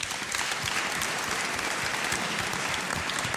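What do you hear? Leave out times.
Audience applauding, starting suddenly with many close-packed claps and holding steady.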